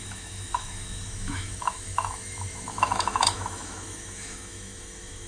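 Refrigerator compressor running with a steady hum during refrigerant charging. Over it come a few light clicks and, about two and a half seconds in, a brief clatter of the brass manifold gauge set being handled.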